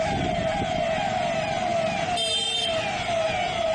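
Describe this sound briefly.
Police vehicle siren wailing continuously in fast, repeating falling sweeps, with a few short higher-pitched tones sounding over it now and then.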